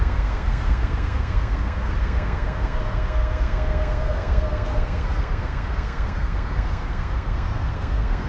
Märkisches Ufer, Mitte, Berlin, Germany - trains
across the river Spree there is a beautiful train tracks curve, trains groan area, cargo train
Sonopoetic paths Berlin
September 2015